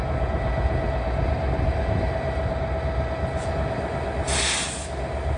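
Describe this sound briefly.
Diesel locomotive engines running on a load test.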